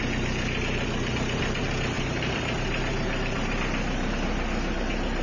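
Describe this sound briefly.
Mitsubishi L300 pickup running in gear with its rear axle raised on blocks, the rear wheels spinning free. The engine and drivetrain give a steady hum and rumble, the test for rumbling rear wheel bearings or differential.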